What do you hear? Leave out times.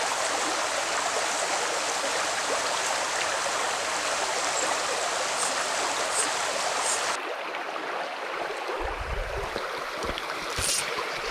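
Shallow, rocky brook running over cobbles and small rapids.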